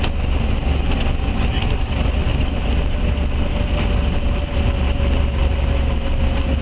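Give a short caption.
Piston engine and propeller of a single-engine light aircraft running steadily, heard inside the cockpit as the plane rolls along the runway, with a faint tone that slowly falls in pitch.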